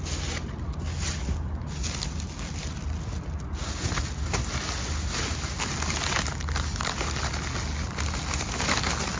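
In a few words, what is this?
rumble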